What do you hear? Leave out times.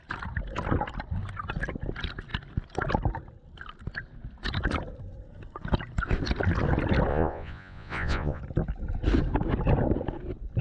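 Water splashing and sloshing in uneven surges, with no steady rhythm.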